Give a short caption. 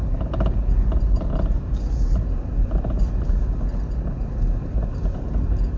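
Inside the cabin of a 2005 Toyota Prado driving a rough dirt forest track.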